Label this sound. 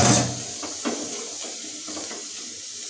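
slotted spoon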